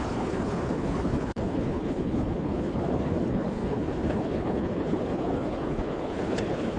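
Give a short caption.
Ocean surf breaking and washing up the shore, with wind buffeting the microphone.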